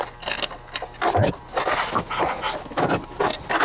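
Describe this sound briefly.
Irregular clicks, light knocks and short scrapes of a metal instrument plug-in and its sheet-metal cover being handled on a wooden workbench.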